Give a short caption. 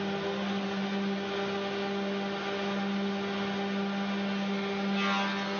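Six-head wood moulder running, its cutterhead motors giving a loud, steady hum made of several even tones.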